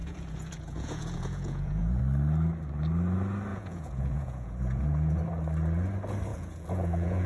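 A 4WD's engine revving hard and easing off several times as it claws up a steep, loose dirt hill under load, loudest about two to three seconds in. Stones and gravel crunch under the tyres.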